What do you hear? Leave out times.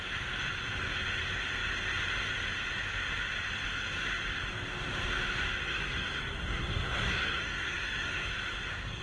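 Sport motorcycle cruising at steady highway speed: wind rushing over the helmet-mounted camera's microphone, with the engine's steady drone beneath.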